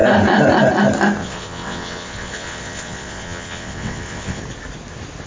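Handling noise as the small wooden model car is gripped and set down, then the homemade Stirling hot-air engine, with its brass-tube piston and test-tube cylinder, running with a fast, light ticking that fades away as the car moves off.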